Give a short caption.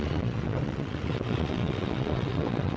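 Motorcycle engine running under way, with wind buffeting the microphone. A faint whine rises in pitch several times as the bike gathers speed.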